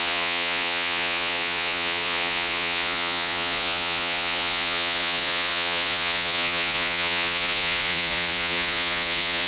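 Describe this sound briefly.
Floodwater rushing across a paved road as a steady, churning noise of moving water.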